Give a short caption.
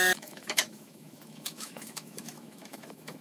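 Pneumatic brad nailer firing nails into a wooden shelf: dozens of sharp shots, often in quick runs of three to six.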